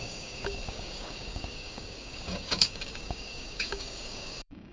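A few sharp clicks and knocks of hands handling gear, the loudest about three seconds in, over a steady high-pitched whine. The sound cuts out for a moment near the end.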